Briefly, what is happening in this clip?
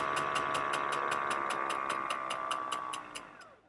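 Electric Velosolex motor spinning up with a rising whine, running steadily.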